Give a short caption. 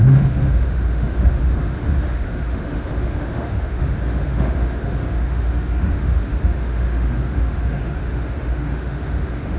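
Onboard ride noise of a Long Island Rail Road M9 electric railcar under way: a steady low rumble of wheels on rail.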